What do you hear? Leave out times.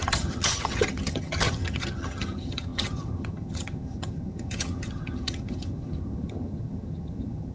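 Small clear plastic parts bag crinkling and rustling as it is handled and opened.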